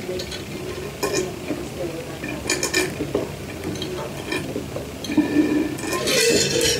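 A person gulping a drink from a water bottle: faint swallowing clicks every second or so, with a louder rush of noise about six seconds in.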